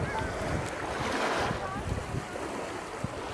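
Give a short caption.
Wind buffeting the microphone in uneven gusts during a dust storm, over small waves washing onto a sandy beach.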